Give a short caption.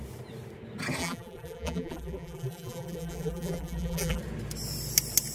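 An old steel file being handled and clamped upright in a bench vise.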